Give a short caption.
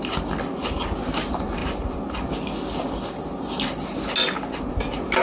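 Eating at the table: a few soft scattered clicks.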